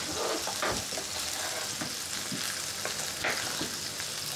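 Burgers sizzling in a frying pan on a gas hob, with a few sharp clicks of a utensil against the pan as they are turned. The loudest click comes about three and a half seconds in.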